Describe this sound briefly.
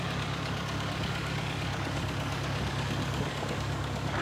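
Ford 801 Powermaster tractor engine running at a steady idle.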